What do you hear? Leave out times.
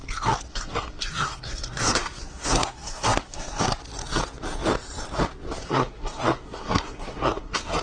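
Close-miked crunching of crushed ice being bitten and chewed: a fast, unbroken run of sharp, crackling crunches.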